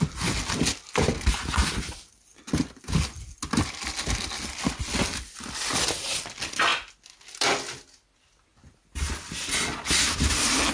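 Packaging being handled: polystyrene foam inserts knocking and rubbing, and plastic bags rustling, in irregular bursts with a pause of about a second some seven and a half seconds in.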